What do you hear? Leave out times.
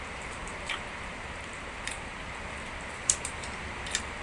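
Small dogs eating pieces of roast chicken from a hand: a handful of faint, sharp clicks and smacks of teeth and mouths, over a steady low hiss.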